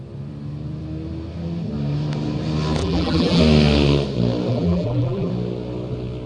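Classic 500cc racing motorcycle passing at speed, its engine note growing louder and rising as it approaches, loudest about three and a half seconds in, then dropping in pitch and fading as it goes away.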